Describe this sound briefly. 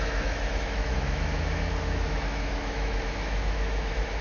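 Diesel engine of a snow-clearing wheel loader with a rotary snow blower running, its pitch rising and falling gently.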